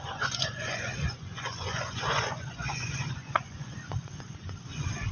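Thin plastic kite sail crinkling and rustling as it is handled and adjusted, with scattered small clicks.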